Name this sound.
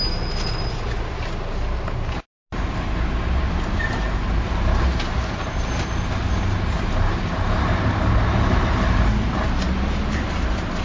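truck engine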